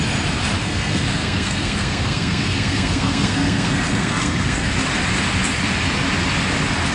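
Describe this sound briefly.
A freight train of covered hopper wagons rolling past: a steady rumble of steel wheels on the rails.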